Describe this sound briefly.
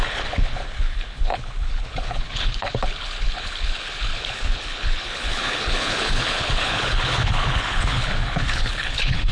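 Surf washing over a shingle beach, with wind rumbling on the microphone and scattered knocks. There is splashing as a hooked sea bass is grabbed out of the breaking waves.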